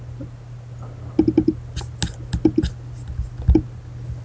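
Soft clicking at a computer: a few scattered clicks, some in quick little groups, starting about one and a half seconds in, over a faint steady low hum.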